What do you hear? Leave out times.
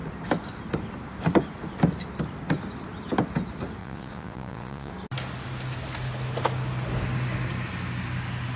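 Replacement exterior door handle being worked into the door of a 1997 Lexus ES 300: irregular clicks and knocks of its plastic housing and metal lock mechanism against the door's sheet metal.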